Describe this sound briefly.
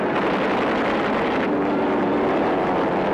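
Loud, steady drone of piston aircraft engines.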